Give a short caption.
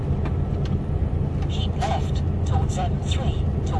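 Cab interior of a Mercedes Actros lorry cruising at a steady motorway speed: a constant low drone of diesel engine and road noise.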